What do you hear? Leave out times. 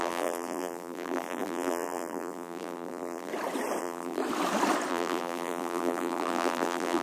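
Gentle ocean waves washing and lapping on the shore.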